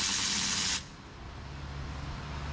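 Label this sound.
air ratchet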